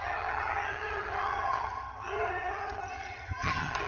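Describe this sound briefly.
A basketball knocking on the hall floor and hoop during free-throw shots.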